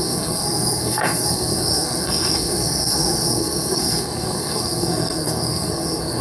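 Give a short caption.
Insects calling steadily in a high pitch.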